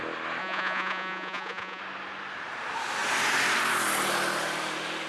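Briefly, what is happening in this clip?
A string of cars passing at speed one after another, about eight in all, each engine revving hard and changing gear as it goes by, with the pitch dropping as each one passes.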